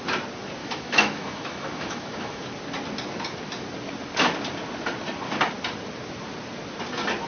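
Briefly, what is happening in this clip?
Pioneer CT-M6R six-cassette changer's transport mechanism clicking and clunking as it moves a cassette into play: irregular sharp mechanical clicks.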